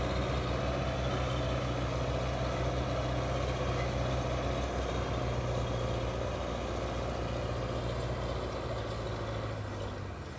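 Tractor diesel engine running steadily under load, hauling a heavily laden sugarcane trolley across soft ploughed ground. It grows quieter over the last few seconds as the tractor moves off.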